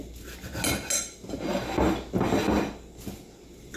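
A knife cutting through a quesadilla on a dinner plate: the blade scrapes and knocks against the plate several times, loudest about two seconds in.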